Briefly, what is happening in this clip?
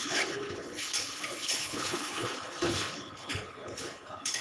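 Long metal spatula scraping and knocking against a metal kadai as thick moong dal with fish heads is stirred, with irregular scrapes and clinks.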